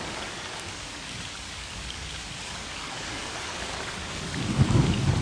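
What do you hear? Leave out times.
Thunderstorm with steady rainfall.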